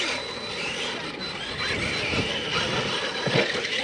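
Brushless electric R/C monster trucks racing over a dirt track: a steady mechanical whine from the motors and drivetrains that wavers in pitch with the throttle, over the rush of tyres on dirt. A few dull knocks come in the second half as the trucks land off the jump ramps.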